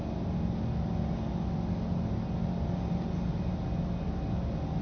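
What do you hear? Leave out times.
Interior of a Kawasaki–Kinki Sharyo C151 metro train braking into a station: a steady low drone with a faint whine that falls slowly as the train slows to a stop.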